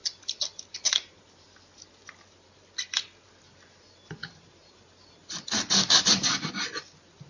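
Tough outer leaves being snapped and torn off a fresh artichoke by hand: scattered crisp snaps, then a quick run of crackling about five and a half seconds in.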